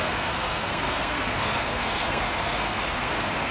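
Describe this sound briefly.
Steady outdoor background noise with faint, high bird chirps scattered through it.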